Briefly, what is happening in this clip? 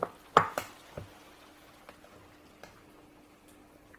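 Kitchen food-preparation sounds: utensils and dishes knocking and clinking.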